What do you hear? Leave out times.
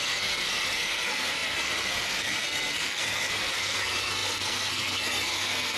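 Band sawmill blade cutting lengthwise through a teak log, a steady, unbroken sawing noise.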